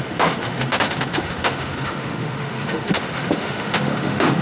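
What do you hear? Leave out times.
Hand hammer striking a red-hot steel pickaxe head as its eye is shaped over a drift and the anvil horn: a long run of sharp, ringing metal-on-metal blows.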